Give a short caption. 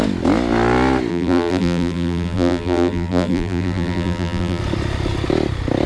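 Dirt bike engine revving up and down over and over as the bike is ridden, with a few sharp knocks.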